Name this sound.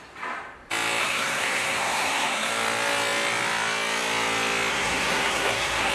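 angle grinder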